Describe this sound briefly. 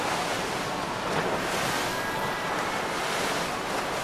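Steady rush of wind on the microphone over the wash of water.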